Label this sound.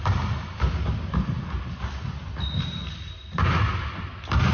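basketball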